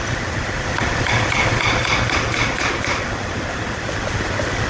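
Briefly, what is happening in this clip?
A wood chisel struck in quick succession as it cuts into a hardwood block.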